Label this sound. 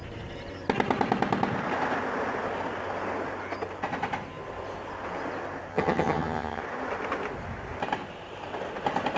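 machine gun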